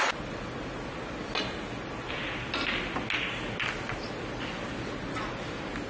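Applause cut off abruptly right at the start, then a hushed snooker arena with a few sharp, separate clicks of cue tip and balls, as a break-off shot sends the cue ball into the pack of reds.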